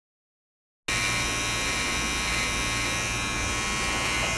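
Silence for about a second, then electric hair clippers buzzing steadily as they trim a design into short hair.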